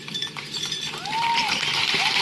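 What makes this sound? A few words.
applause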